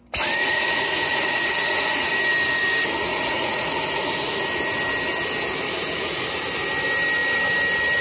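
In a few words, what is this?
vacuum cleaner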